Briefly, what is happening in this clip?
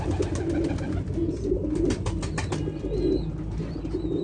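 Domestic pigeons cooing continually in a loft.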